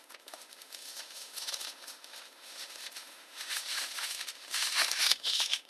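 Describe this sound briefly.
Thin plastic shrink-wrap being torn and peeled off a DVD case by hand.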